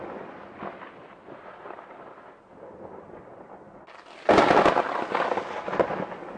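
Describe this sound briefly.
A heavy stone dropping onto a pile of stones.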